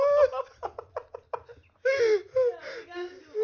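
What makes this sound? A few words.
laughter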